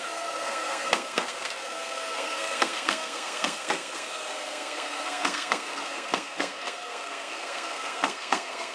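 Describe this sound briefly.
E001 series TRAIN SUITE Shiki-shima passenger train rolling slowly past under electric power, wheels clicking over the rail joints again and again.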